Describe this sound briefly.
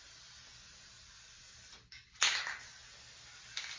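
Aerosol spray can of Helmsman Spar Urethane clear coat spraying in bursts.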